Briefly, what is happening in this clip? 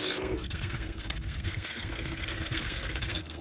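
Wood lathe turning a spalted beech bowl, a steady motor hum under a loud rushing hiss of a tool working the spinning wood.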